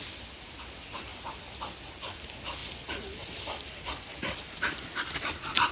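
A dog panting faintly as it trots along a dirt path, with soft, irregular steps that get louder near the end.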